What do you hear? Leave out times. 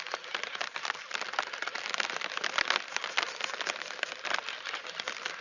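Steady rain falling, a dense patter of many fine drops.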